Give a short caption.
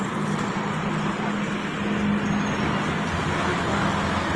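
A motor vehicle engine running steadily.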